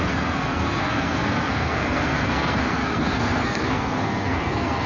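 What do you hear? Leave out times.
Steady city street traffic: cars and other motor vehicles passing on the road alongside.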